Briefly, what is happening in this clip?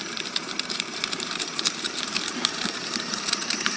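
Battery-powered toy ride-on motorcycle running: a faint, steady high whine from its small electric motor, with many small ticks and rattles from its plastic wheels rolling over asphalt.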